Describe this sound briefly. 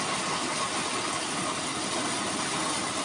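Motor-driven corn sheller with blower running steadily while shelling corn cobs: a loud, dense, unbroken mechanical clatter and rush.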